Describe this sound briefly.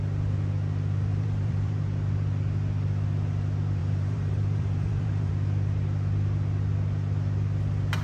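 Steady low machine hum with three short clicks.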